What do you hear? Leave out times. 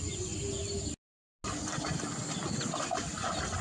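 Outdoor marsh ambience: a steady low rumble with scattered soft rustles and clicks and a few faint high chirps.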